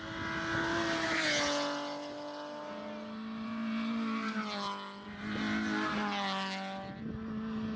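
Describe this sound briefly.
Rally cars passing one after another at full throttle, engines revving high and the note climbing and falling through gear changes, each pass swelling loud as the car goes by.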